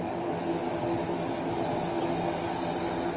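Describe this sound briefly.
Engines of a small turboprop airliner running with a steady drone as it begins its takeoff from across the runway.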